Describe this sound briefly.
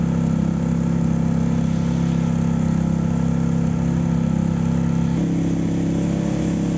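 Small engine driving a concrete needle vibrator, running steadily while the poker consolidates freshly poured raft concrete.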